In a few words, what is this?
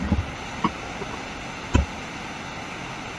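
computer mouse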